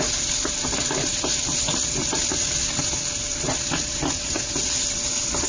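Sliced onion sizzling in hot olive oil in a nonstick frying pan, stirred with a wooden spatula that clicks and scrapes against the pan many times. A faint steady hum runs underneath.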